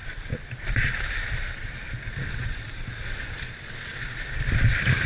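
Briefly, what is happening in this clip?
Skis sliding and scraping over packed snow while the skier descends.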